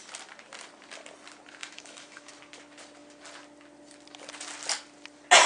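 Crinkling and rustling of wrapping and packaging as a child rummages through a Christmas stocking, with scattered small clicks and a loud burst of noise near the end.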